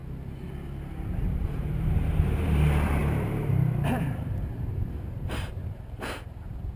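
A motor vehicle passing the bicycle: engine rumble and tyre hiss swell to a peak about two and a half seconds in, then fade, over wind on the microphone. A few sharp clicks follow in the second half.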